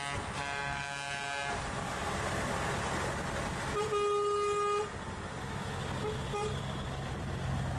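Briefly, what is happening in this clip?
Truck air horns sounding as a convoy of heavy trucks drives past.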